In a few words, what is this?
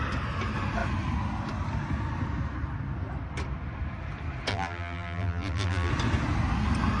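ratchet wrench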